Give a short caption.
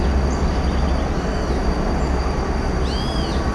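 Forest birds calling.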